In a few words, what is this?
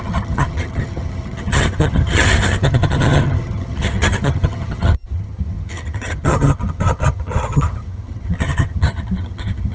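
hum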